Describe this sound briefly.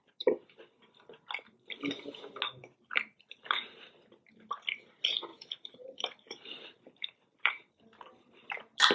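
A person chewing a mouthful of quiche Lorraine, with soft, irregular crunching from its crisp homemade shortcrust pastry.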